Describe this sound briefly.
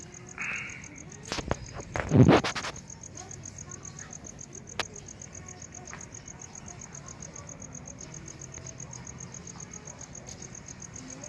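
Crickets chirping in a steady, high, pulsing trill.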